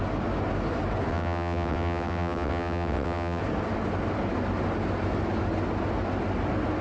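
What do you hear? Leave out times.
A large engine running steadily, an even low rumble with a hum that does not change speed.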